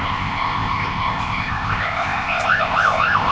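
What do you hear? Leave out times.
Several emergency-vehicle sirens wailing at once, overlapping, each slowly sweeping up and down in pitch.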